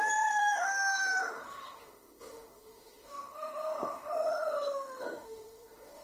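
Rooster crowing: one loud, drawn-out crow of about two seconds at the start, then a second, quieter crow about three seconds in.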